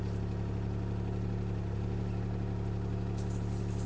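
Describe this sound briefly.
CAT 303C CR mini excavator's diesel engine running at a steady, even hum while the boom and bucket are worked.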